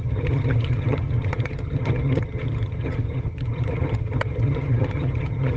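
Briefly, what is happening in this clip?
Steady, loud, dull rumble of a bicycle rolling on wet pavement, picked up by a GoPro Hero 2 mounted on the seat post: road vibration and wind noise through the camera.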